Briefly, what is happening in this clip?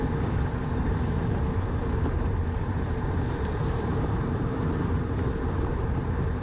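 Steady riding noise from a moving bicycle: low rumble and rushing air on the microphone, with a faint steady hum, unbroken throughout.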